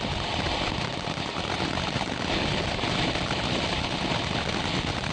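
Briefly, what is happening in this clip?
"Summer Time" ground fountain firework spraying sparks with a steady hiss and crackle.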